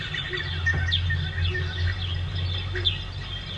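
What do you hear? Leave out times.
Several small songbirds chirping and calling over a steady low rumble.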